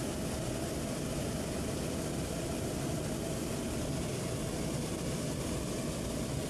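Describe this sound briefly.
Hot-air balloon's propane burner firing in one long blast, a steady loud roar that cuts in abruptly.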